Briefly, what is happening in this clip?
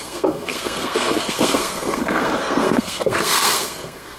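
Small metal parts clicking and scraping under the fingers as a C-clip is worked onto a Fox-body Mustang's parking brake lever and cable.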